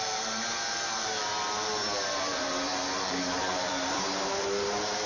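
Angle grinder grinding the weld seam on a steel patch panel, a steady loud whine whose pitch sags about halfway through as the disc is pressed into the metal, then climbs back.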